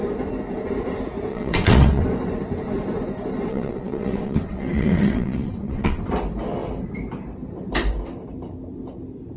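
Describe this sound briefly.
Door and furniture noises in a small bedroom as someone comes in and settles at a desk.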